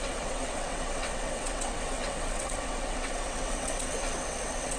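Steady microphone hiss and hum, with a few sharp computer mouse clicks, each a quick press-and-release double tick, about once a second.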